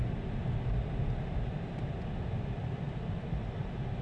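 A car driving, its engine and road noise a steady low rumble heard from inside the cabin.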